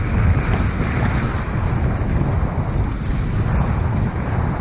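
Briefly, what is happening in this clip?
Wind buffeting the microphone of a windsurfer under sail, with water rushing against the board.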